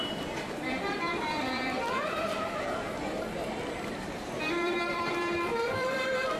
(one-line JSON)
{"title": "Mercado Central de Cusco (central market Cusco-Perú)", "date": "2007-12-23 10:00:00", "description": "Soundscape of central market San Pedro of Cusco, Perú.", "latitude": "-13.52", "longitude": "-71.98", "altitude": "3260", "timezone": "America/Lima"}